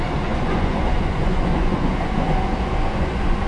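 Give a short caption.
Seibu 9000 series electric train heard from inside the car: its Hitachi IGBT inverter and traction motors whine in several tones that rise steadily in pitch as the train picks up speed, over the rumble of wheels on rail.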